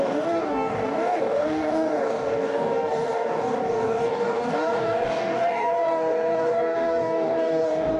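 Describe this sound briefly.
Racing outboard engines of 750cc modified runabout boats running flat out as they race past.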